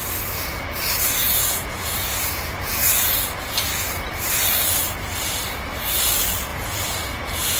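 Paint roller on an extension pole rolling sealer over a smooth concrete floor: a rhythmic swishing of back-and-forth strokes, roughly one a second, over a steady low hum.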